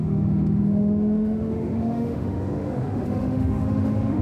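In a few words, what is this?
car engine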